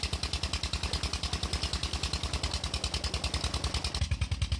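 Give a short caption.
Chinese 16-horsepower 'Peter' single-cylinder diesel engine running a tube well pump, thumping steadily and rapidly.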